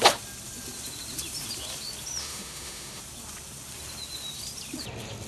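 Outdoor ambience with small birds chirping now and then, and one brief rustling swish of tent fabric about a third of half a second in as a nylon tent is rolled up on its ground sheet.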